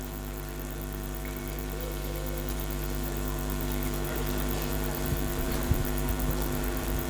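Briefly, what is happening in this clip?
Steady electrical hum and buzz from the hall's sound system, slowly getting louder.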